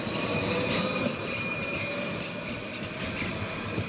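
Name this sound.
tram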